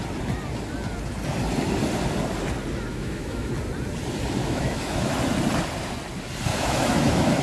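Small waves breaking and washing up a sandy beach, the surf swelling louder about six and a half seconds in, with wind noise on the microphone.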